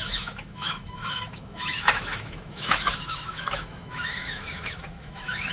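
Axial SCX24 1/24-scale micro RC crawler working its way over the course: irregular bursts of scraping and rasping as its tires and chassis grind over the terrain. A faint steady high whine runs underneath.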